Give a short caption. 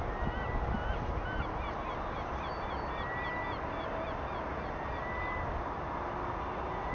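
Birds calling in the background.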